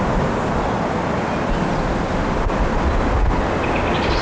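Steady low rumble and hiss of background noise, with a few soft low thumps partway through.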